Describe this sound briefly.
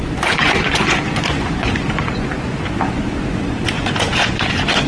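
Kitchen handling sounds over a steady low hum.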